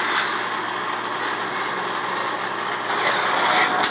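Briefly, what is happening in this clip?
Sheet-metal lock former running steadily, its motor and roll train humming.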